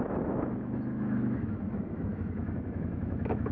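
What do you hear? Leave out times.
ATV engine running steadily as the quad rides over a snowy, rocky trail.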